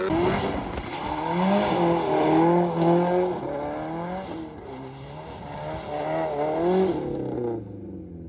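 Subaru WRX STI's turbocharged flat-four engine revving hard through a donut, its pitch held high and swinging up and down, with the tyres spinning on the asphalt. The engine note falls away near the end.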